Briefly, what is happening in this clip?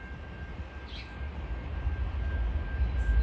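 Diesel locomotives of an approaching passenger train, their engines rumbling louder as they near.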